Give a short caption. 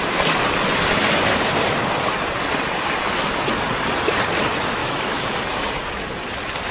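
Small waves breaking and washing up a sandy shore.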